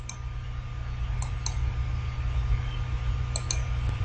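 Computer mouse button clicking: three pairs of sharp clicks, near the start, about one and a half seconds in, and near the end, over a steady low hum.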